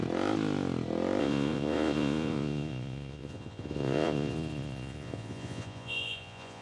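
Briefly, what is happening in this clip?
Yamaha MT-15's single-cylinder engine running through an aftermarket full exhaust with bend pipe and carbon-look twin-outlet muffler, revved in a fast run of repeated throttle blips.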